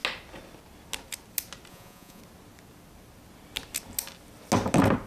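Hand wire strippers clicking as they bite and strip the insulation off the ends of thin fog-light plug wires: scattered sharp clicks in small groups, then a louder, longer scrape about four and a half seconds in.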